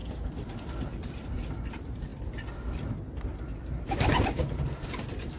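Racing pigeons cooing softly, with a louder stretch of calls about three and a half seconds in.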